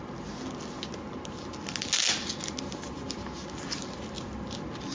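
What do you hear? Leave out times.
Handling noise from a Sony Walkman's soft vinyl carrying case being opened and the cassette player slid out: scattered rubs, scrapes and small clicks.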